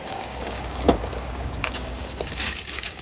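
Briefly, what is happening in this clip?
Paper envelope and printed pages rustling and crinkling as they are handled, pulled out and spread open.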